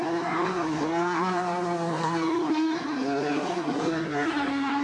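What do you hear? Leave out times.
Modified sedan race-car engines racing close together, revving hard and easing off through the corners, so the engine note keeps rising and falling.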